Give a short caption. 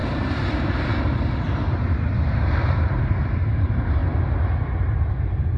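Jet engines of a Boeing 737-800 at takeoff thrust during its takeoff roll: a steady, loud rush with a deep rumble.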